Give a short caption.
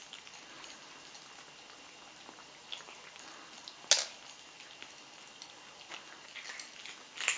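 Blue British Shorthair kittens crunching and chewing dry kibble.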